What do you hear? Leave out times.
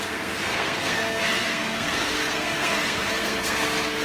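Fully automatic horizontal hydraulic baling press running.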